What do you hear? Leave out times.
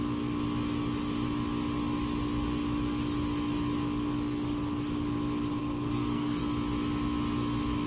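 A steady, even hum.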